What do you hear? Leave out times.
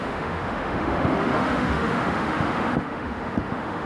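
Traffic on a city street.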